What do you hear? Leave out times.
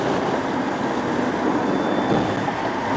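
Steady wind noise through an open car window, mixed with the road noise of a car driving at speed.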